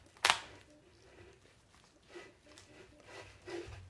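A skinned raw rabbit's pelvis being pried open by gloved hands: one sharp crack about half a second in as the hips give way, then faint, soft, wet handling sounds of the meat.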